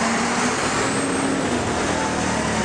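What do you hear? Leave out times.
Fire engine driving past close by, its engine and tyres growing louder as it approaches and passes.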